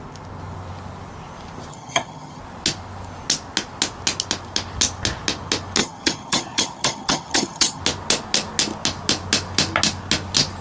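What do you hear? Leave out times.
A knife being batoned down through a stick of pine fatwood, its spine struck with a hatchet head: one tap.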